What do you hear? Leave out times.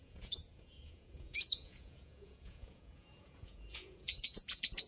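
Kolibri ninja (purple-throated sunbird) calling: phrases of rapid, very high-pitched chirps and twitters, repeated with short pauses between them.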